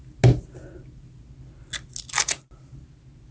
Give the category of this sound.
Sound effects > Objects / House appliances